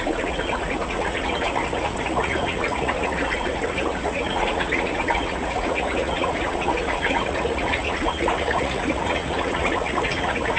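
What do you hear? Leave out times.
Water trickling and bubbling steadily, with a faint steady high whine above it.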